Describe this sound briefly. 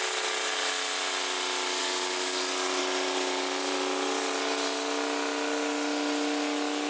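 The Detroit Diesel 12V92 two-stroke V12 of a Rite 750 Earthquake tractor, working under load while pulling a 20-bottom moldboard plow.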